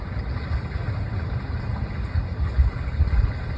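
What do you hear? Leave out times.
Outdoor park ambience: a steady hiss with uneven low rumbling throughout.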